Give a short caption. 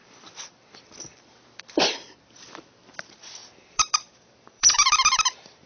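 Mini Schnauzer–Shih Tzu puppy chewing a squeaky plush spider toy.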